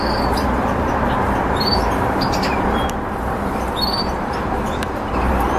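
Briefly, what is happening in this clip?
Several cage birds giving short high chirps and brief whistled notes at irregular intervals, over a steady background hiss.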